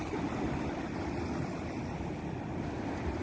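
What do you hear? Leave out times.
Small waves washing up and breaking on a sandy beach: a steady rush of surf with a low rumble underneath.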